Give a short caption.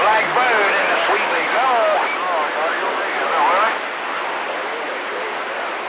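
CB radio receiver hissing with static.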